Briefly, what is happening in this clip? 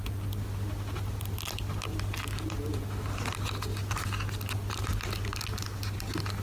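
Foil wrapper of a Pokémon card booster pack being slowly peeled open at its crimped seam: irregular clusters of crinkling crackles and small tearing sounds, faint, over a steady low hum.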